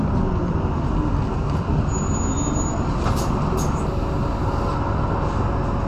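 Inside a Scania K230UB single-decker bus on the move: its Scania DC9 diesel engine running steadily through the ZF Ecomat automatic gearbox, under a constant rumble of road and tyre noise. A couple of brief light rattles come about halfway through.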